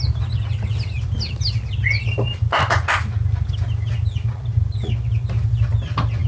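Aseel chicks peeping: many short, high cheeps in a steady chatter. A single sharp knock comes about two and a half seconds in, over a steady low hum.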